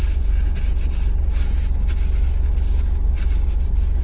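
Car engine idling steadily, a low hum heard from inside the cabin, with light rustling of a paper napkin as hands are wiped.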